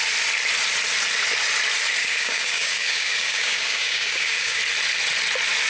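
Oiled chicken pieces searing in a hot cast-iron Dutch oven: a loud, steady sizzle.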